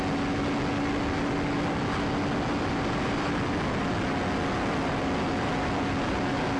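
Sport bike engine running steadily at high revs while cruising at highway speed, heard from the rider's position. A heavy rush of wind noise lies under the engine note.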